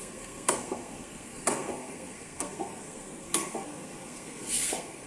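Fingertip taps on the glass of an interactive flat-panel touchscreen: about six irregular clicks, the loudest a little under two seconds in, with a short hiss near the end.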